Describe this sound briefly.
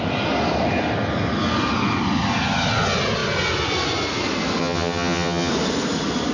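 Water lapping at a kayak with a few light knocks.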